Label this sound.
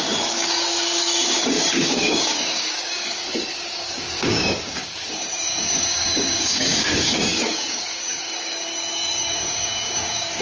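vacuum cleaner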